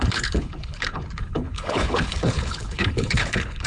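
A hooked bass thrashing at the surface beside the boat as it is played in: a run of irregular splashes and sharp knocks.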